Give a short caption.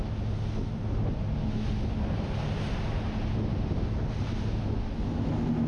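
Outboard motor running steadily at speed as a boat planes across open-ocean chop, its low hum mixed with the rush of wind on the microphone and water from the wake.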